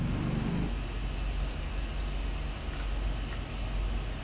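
Steady low background hum of room noise, with a few faint short clicks.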